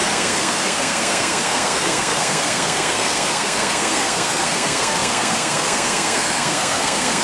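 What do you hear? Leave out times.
Glacier-fed river rushing through white-water rapids over boulders: a loud, steady rush of water.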